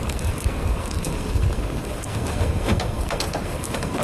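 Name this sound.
cooking fire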